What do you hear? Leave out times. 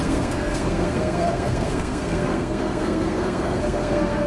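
Scania OmniCity 12 m single-deck bus (Scania DC9 engine) under way, heard from inside the saloon: a low drivetrain rumble with a whine that rises and falls in pitch with road speed, coming from the bus's broken differential.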